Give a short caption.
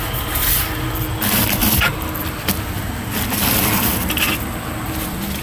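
German yellow jackets buzzing steadily around their exposed paper nest, a low continuous hum.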